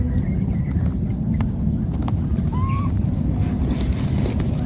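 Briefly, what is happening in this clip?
An animal calling.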